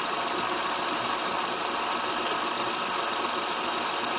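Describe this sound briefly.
A 2000 Lexus ES300's 3.0-litre V6 idling steadily with the hood open, just after new alternator brushes were fitted, the alternator now charging at about 14 volts.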